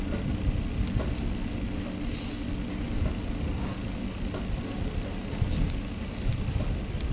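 Cabin sound of a KiHa 40 diesel railcar under way: a steady diesel drone and the rumble of wheels on track, with a few faint, light high ticks.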